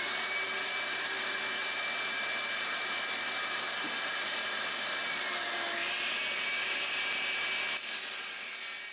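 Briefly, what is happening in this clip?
Delta table saw switched on, its motor spinning up to speed with a rising whine.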